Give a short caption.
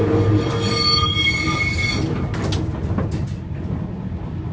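1959 Gotha T57 tram running on rails, heard from inside its wooden driver's cab.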